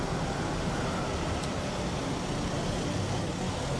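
Car engine running and tyres rolling as a white BMW SUV moves slowly past close by, in a steady loud noise with no clear beat or pitch.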